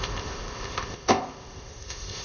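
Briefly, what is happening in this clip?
A bite into a cookie and a few faint, sharp clicks in a quiet room.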